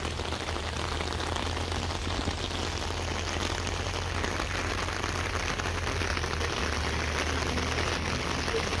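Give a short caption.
Steady rain falling and pattering on surfaces, with a low steady hum underneath.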